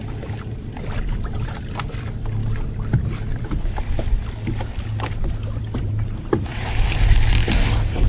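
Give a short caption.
Wind rumbling on the microphone and choppy water around a bass boat, with scattered clicks of rod and reel handling.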